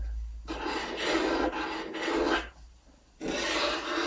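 Felt-tip marker pen rubbing across paper, drawing letters in a few long strokes with short pauses between them.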